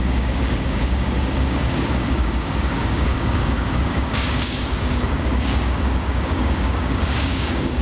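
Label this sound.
freight train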